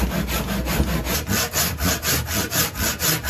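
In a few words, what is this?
handsaw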